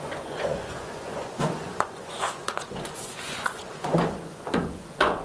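Footsteps going down a staircase: an irregular run of knocks and scuffs, some heavier steps, starting about one and a half seconds in.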